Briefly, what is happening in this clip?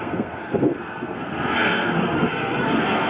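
Jet airliners on landing approach passing low overhead, a steady loud engine sound.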